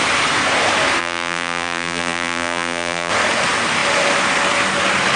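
HO scale model trains running on the layout: a steady rolling rumble of wheels on the rails, with a faint whine coming in about three and a half seconds in as a goods train passes.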